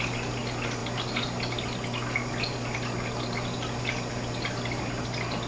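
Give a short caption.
Aquarium water trickling and bubbling, many small drips and pops, over a steady low hum from the tank's pump.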